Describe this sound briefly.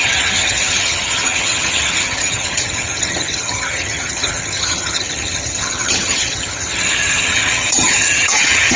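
Urad dal sizzling faintly in a little hot oil in a kadai.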